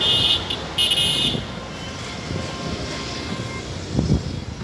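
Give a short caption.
Street traffic noise with vehicle horns honking.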